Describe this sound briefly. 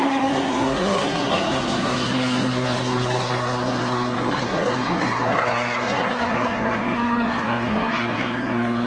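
Cirrus SR22 single-engine propeller plane at takeoff power.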